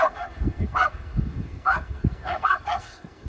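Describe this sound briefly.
Search-and-rescue dog barking repeatedly, about seven or eight short barks in a loose series. Rubble-search dogs bark like this to mark a find.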